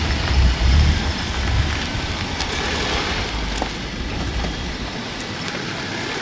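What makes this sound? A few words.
car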